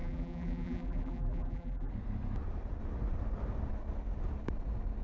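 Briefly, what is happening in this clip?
Motorcycle engine running steadily at road speed, heard onboard under heavy wind rush over the microphone.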